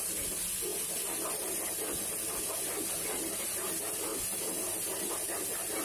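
Ground chili-and-spice paste with an egg frying in a nonstick wok with a steady sizzle, while a wooden spatula stirs and scrapes through it in quick repeated strokes, about two to three a second.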